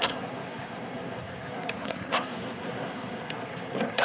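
Stretch-release adhesive strip being pulled slowly out from under an iPhone 6 battery: mostly quiet, with a few faint clicks and a short burst of crackling near the end.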